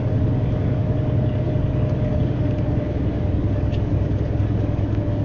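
Scania R500 truck's diesel engine heard inside the cab, a steady low drone with a thin steady whine over it. It is labouring under a 61-tonne load, and the truck is not pulling well.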